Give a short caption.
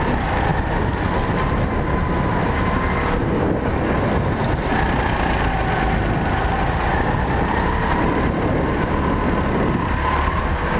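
Go-kart engine heard from on board, running continuously under a dense rush of noise, its pitch rising and falling over and over as the kart speeds up and slows through the corners.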